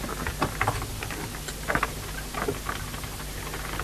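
Light, irregular clicks and taps, a few to the second and unevenly spaced, over a faint steady low hum.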